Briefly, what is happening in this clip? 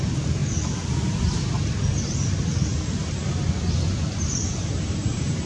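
Steady low rumble.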